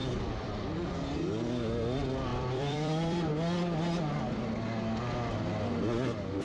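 Motocross dirt bike engine heard up close from the bike itself, revving up and down in pitch as the rider works the throttle and gears over the rough track, with wind and dirt noise beneath. The sound drops off abruptly near the end.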